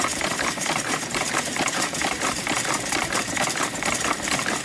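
Automatic noodle dough-rolling machine running: its rubbing board, driven back and forth by an eccentric wheel, makes a fast, even mechanical clatter of several knocks a second.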